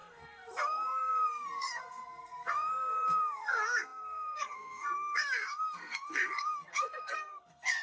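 A litter of young puppies howling together: several high, wavering howls overlap, each held for a second or more, rising and falling in pitch.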